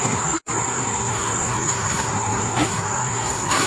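Crickets chirping in a steady, unbroken high trill over background hiss, dropping out for an instant about half a second in.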